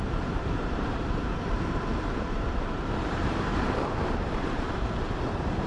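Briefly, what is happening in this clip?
Honda XRE300's single-cylinder four-stroke engine running steadily at highway cruising speed, under heavy wind and road rush.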